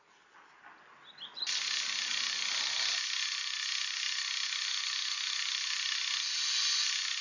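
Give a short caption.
Bench linisher (belt sander) running with a birch kuksa cup pressed to the belt.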